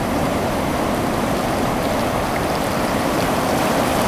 Gravação das ondas da praia da Lagoinha em Ubatuba, São Paulo. Dia nublado com maré alta.
Record the waves of Lagoinha beach in Ubatuba, São Paulo. Cloudy with high tide.
Ubatuba - SP, Brazil, August 2018